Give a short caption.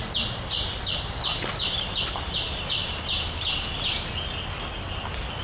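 Forest ambience of insects and birds.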